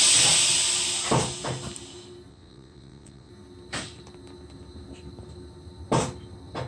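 SGM Sprinter train standing at a platform: a hiss of compressed air for about three seconds, then a series of separate clunks as the train starts to move off, over the steady hum of the cab.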